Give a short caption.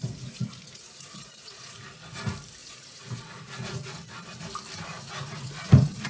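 Tap water running into a cast iron oval roaster in a stainless steel sink while its baked-on coating is scrubbed off with a chain mail scrubber, with the scratchy rasp of the scrubbing under the splashing.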